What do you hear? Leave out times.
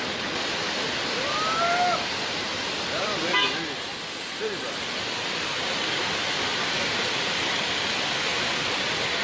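Falling water rushing steadily.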